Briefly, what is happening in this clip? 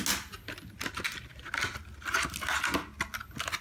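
Trading-card deck packaging being opened by hand: the cardboard box cut with a box cutter and the cellophane wrap torn off the card stack, making irregular crinkling, tearing and clicking.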